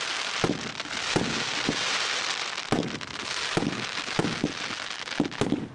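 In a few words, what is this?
fireworks battery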